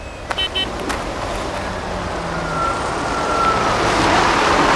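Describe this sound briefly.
A motor vehicle approaching on a dirt road.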